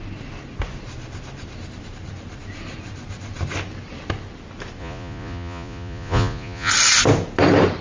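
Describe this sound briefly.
Glass back panel of a Sony Xperia Z5 being handled on a work mat and wiped with a cloth: scattered light knocks and rubbing.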